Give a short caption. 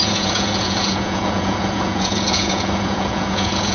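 Wood lathe running with a steady motor hum while a hand-held turning tool scrapes into the spinning wooden blank in short passes.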